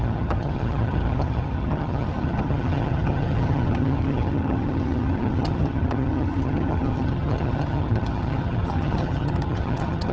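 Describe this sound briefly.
Car driving along a highway, heard from inside: steady engine and road rumble.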